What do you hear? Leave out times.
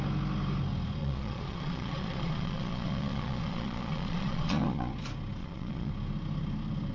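Kubota M6060 tractor's diesel engine running with its revs rising and falling.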